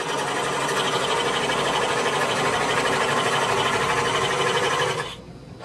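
Overlock machine (serger) running steadily at speed, stitching cotton elastic onto swimsuit fabric through an elastic applicator foot, then stopping about five seconds in.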